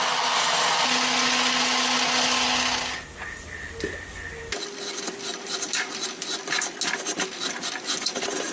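Metal lathe running while a twist drill in the tailstock chuck drills into the end of the arbor, a steady whir with a low hum. After about three seconds it gives way to faint clicks and scraping as a tap in a hand tap wrench is turned to thread the drilled hole.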